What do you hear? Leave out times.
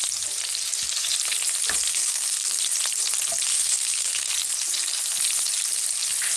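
Beef sizzler hissing steadily and loudly on a hot cast-iron sizzler plate.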